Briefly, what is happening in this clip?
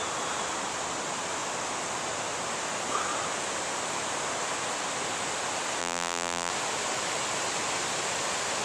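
Steady rush of a stream cascading over rocks below a waterfall.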